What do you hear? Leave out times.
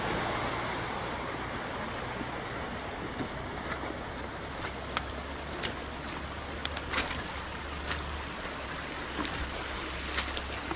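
Steady outdoor rushing noise with a low hum, as recorded by a trail camera's microphone.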